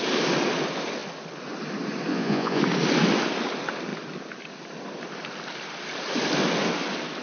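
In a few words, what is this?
waves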